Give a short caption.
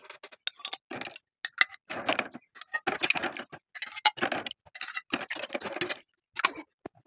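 Peeled garlic cloves dropping one by one into small glass jars of pea pods, making sharp clicks.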